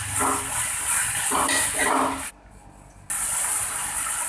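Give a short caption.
Steel spoon stirring and scraping onions and tomatoes in a black kadai, clinking against the pan several times over the steady sizzle of the vegetables frying in oil.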